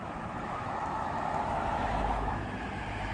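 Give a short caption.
Road traffic: cars passing one after another, each swelling and fading away, about five pass-bys.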